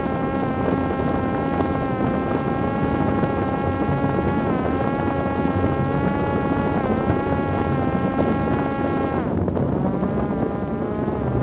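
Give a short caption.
Parrot Disco fixed-wing drone's electric motor and pusher propeller whining in flight over wind rushing past the microphone.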